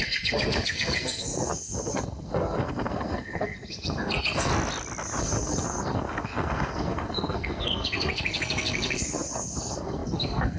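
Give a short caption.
Songbirds singing throughout in short, repeated high-pitched phrases and trills. A steady rushing noise runs underneath.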